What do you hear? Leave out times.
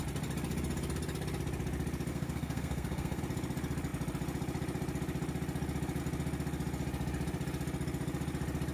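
Small single-cylinder boat engine idling with an even pulsing beat.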